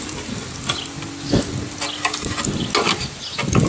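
Steel shashlik skewers clicking and clinking against each other and the metal grill as they are handled and shifted over a charcoal mangal, a handful of light, sharp clicks spread out over a few seconds.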